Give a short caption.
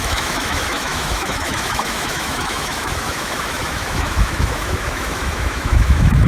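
Small stream of river water running over a line of rocks, a steady babble.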